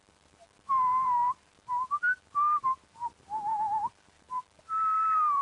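A person whistling a short tune of separate notes, with a quick warbling trill in the middle and one long note that slides steadily downward near the end.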